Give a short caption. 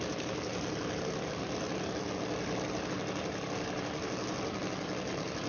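Two Top Fuel Funny Cars' supercharged nitromethane V8s idling steadily and loudly on the starting line.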